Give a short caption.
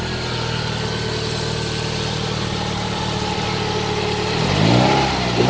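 Toyota 3S-GTE turbocharged four-cylinder engine running just after its first start in two years: it idles steadily.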